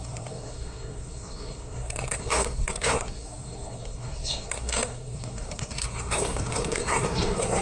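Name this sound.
ambience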